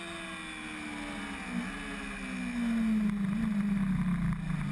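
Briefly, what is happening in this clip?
Yamaha YZF-R6's inline-four racing engine at full throttle.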